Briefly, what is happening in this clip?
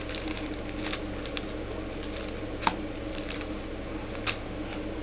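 Trading cards being handled.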